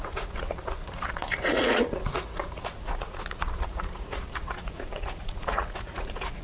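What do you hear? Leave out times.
Close-miked chewing of spicy cold noodles with young-radish kimchi: a dense run of small wet clicks and crunches.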